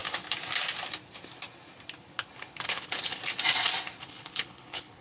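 Small clear plastic bag of loose rose tea crinkling and rustling in short clicky bursts as it is handled and opened, with a sniff at the bag a little over halfway.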